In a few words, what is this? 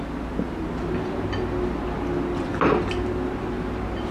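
tableware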